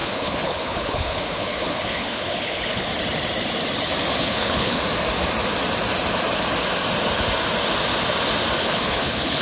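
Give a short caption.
Waterfall.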